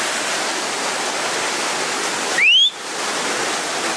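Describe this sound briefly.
Whitewater rapids rushing steadily with an even, continuous noise of churning water.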